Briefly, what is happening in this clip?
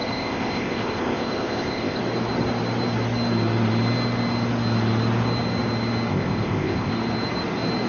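Several robot vacuum cleaners, including iRobot Roombas, running at once on carpet: a steady combined whir of suction fans and brushes, with a constant high-pitched whine over it and a low hum that swells and fades as the robots move about.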